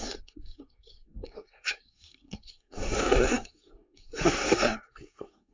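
A person slurping noodles of beef noodle soup: two long, loud slurps about three and four and a half seconds in, with smaller chewing and wet mouth sounds between.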